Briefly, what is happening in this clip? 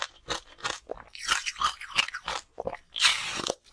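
Close-miked crunching and chewing of a frozen pink ice bar: dense, rapid crunches throughout, with a few louder bites.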